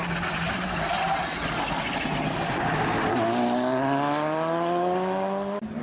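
Volkswagen Polo GTI R5 rally car's turbocharged four-cylinder engine coming on at speed, then accelerating hard past with its pitch climbing steadily. Near the end it cuts off abruptly into another rally car's engine.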